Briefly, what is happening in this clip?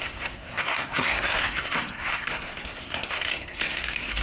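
Small objects being handled on a hard surface.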